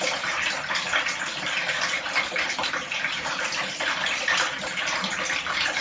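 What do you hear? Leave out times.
A thin stream from a bath tap running into a partly filled bathtub: a steady splashing hiss.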